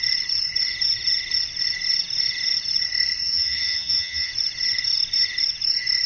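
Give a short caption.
Crickets chirping.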